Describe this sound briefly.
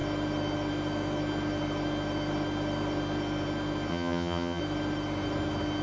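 Whirlpool Indiana 1400 front-loading washing machine turning its drum with a load of laundry.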